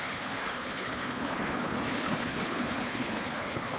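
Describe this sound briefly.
A few faint clicks.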